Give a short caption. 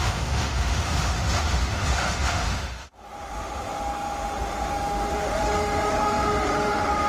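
Loaded freight train of open coal wagons rolling past: a steady low rumble with wheels clicking over rail joints.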